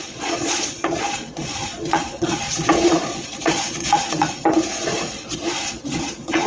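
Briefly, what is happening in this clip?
Whole spices being dry-roasted in a nonstick kadai: a spatula stirring and scraping seeds and pods around the pan, rattling steadily.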